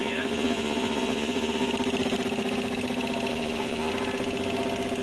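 5 HP Elgi twin-cylinder reciprocating air compressor, driven by an electric motor, running steadily under load with a fast, even pulsing, pumping up its tank toward the 10 kg cut-out.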